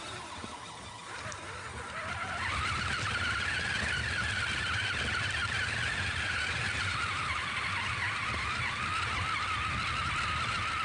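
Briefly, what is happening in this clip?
Electric motor and gear drivetrain of an RC rock crawler whining under throttle, the whine rising and falling in pitch as it crawls over rocks.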